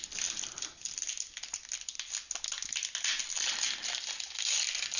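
A plastic trading-card pack wrapper crinkling and tearing as it is pulled open by hand, in a dense run of sharp crackles with a louder burst near the end.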